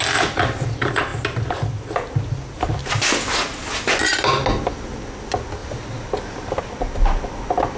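Small metal clinks and taps as a steel M10 screw and a steel ruler are handled and fitted against a brake booster's clevis fork. The clicks are thickest at the start and again about three seconds in, then come only now and then.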